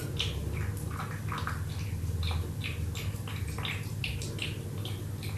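A cat lapping and eating watered-down wet food: quick, small wet licking and smacking sounds, several a second, over a steady low hum.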